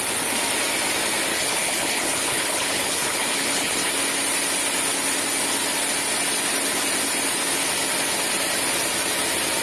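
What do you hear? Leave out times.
Sawmill log band saw and its carriage machinery running steadily with a constant hum.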